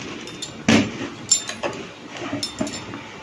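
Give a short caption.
Plastic lid being fitted and pressed down onto a mixer-grinder's plastic blending jar: a few knocks and clicks of plastic with some light scraping.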